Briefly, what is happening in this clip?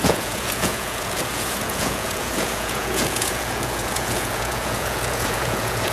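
Outdoor ambience in falling snow: a steady hiss over a low drone.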